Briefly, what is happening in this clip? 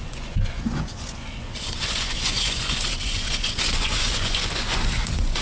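Hands scooping and crumbling dry, gritty sand and cement clumps.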